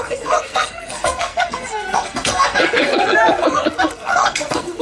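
Several women laughing and shrieking, with a string of sharp smacks.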